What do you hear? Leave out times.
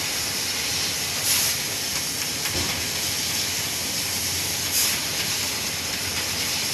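Fiber laser cutter cutting parts from a metal sheet: a steady, loud hiss of the cutting head and assist gas.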